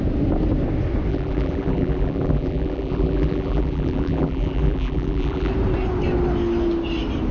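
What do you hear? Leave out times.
Steady wind rushing over the camera microphone while riding along the road, with low road rumble.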